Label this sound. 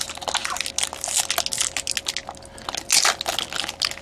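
plastic wrapper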